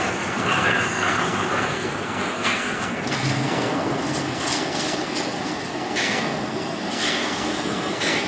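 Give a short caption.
A steady rumbling din with frequent short metallic knocks and clanks as copper tubing is handled against a stainless steel water tank and soldered to it.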